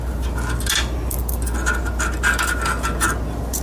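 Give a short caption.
Small metal clicks and light scraping as loose steel bearing rollers are pushed one by one into the star hub of a 1942 Harley-Davidson WLA wheel.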